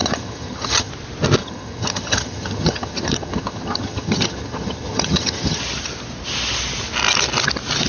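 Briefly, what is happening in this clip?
Plastic Lego Technic pieces being handled and pressed together.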